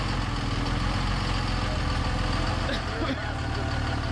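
Dodge Ram 2500 pickup's engine running steadily at low revs as the heavy truck crawls over boulders.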